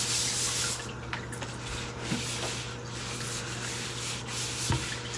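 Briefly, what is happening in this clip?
A disinfectant wipe rubbed over workstation surfaces in a few soft swishing strokes, with a few light knocks.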